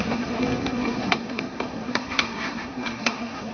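Scattered light clicks and taps as the air intake duct's hose clamp is tightened with a flat blade screwdriver and the duct is handled, over a faint steady hum.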